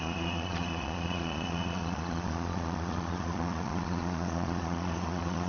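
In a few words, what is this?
diesel locomotive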